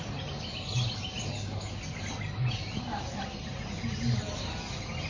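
Caged small birds chirping and twittering faintly together, over a low steady hum.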